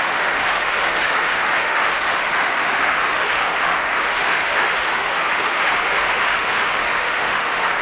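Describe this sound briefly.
Audience applauding steadily.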